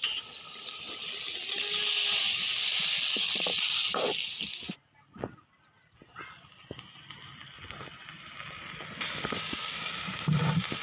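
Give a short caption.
Masala gravy sizzling in a metal kadai as it is stirred.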